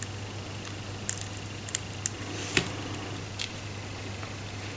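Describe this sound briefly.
Plastic opening pick clicking and scraping around the edge of a Huawei Y550 as its cracked glass touchscreen digitizer is pried off the adhesive, in scattered sharp clicks with a few short crackling clusters.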